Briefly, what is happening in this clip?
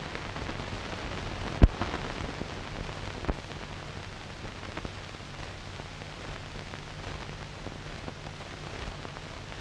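Surface noise of an old 16mm film's optical soundtrack with no programme sound.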